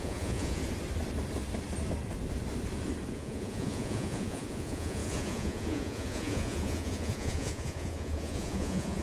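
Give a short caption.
Freight train of covered hoppers and tank cars rolling past close at speed: a steady rumble and hiss of wheels on rail.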